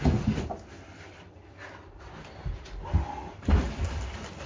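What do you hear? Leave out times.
Cardboard packaging being handled as a microwave is unboxed: rustling and scraping of the box and its cardboard inserts, with irregular knocks.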